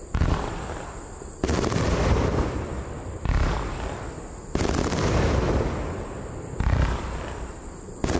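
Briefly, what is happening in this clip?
Iskra Bajka SFC42 compound firework cake firing.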